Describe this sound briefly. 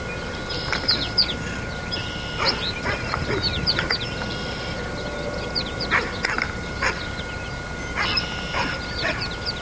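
Scattered short, high-pitched yips and barks from dogs harassing bison at a distance. They come in irregular clusters of several calls at a time, many dropping in pitch, over a faint steady whine.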